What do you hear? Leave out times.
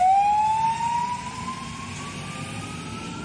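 Mercedes Atego fire engine's siren sounding a slow wail.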